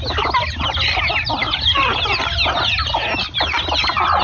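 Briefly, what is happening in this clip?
A flock of chickens clucking as they feed, many short calls overlapping one another, over a low steady rumble.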